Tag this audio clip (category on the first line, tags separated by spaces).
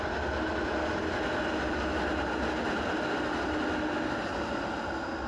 Soundscapes > Urban
Tram Drive-by field-recording